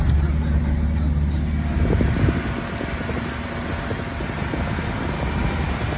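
A truck driving on a bush track: steady engine and road noise heard from inside the cab, turning rougher and more buffeting about one and a half seconds in, as wind hits the microphone through the open side window.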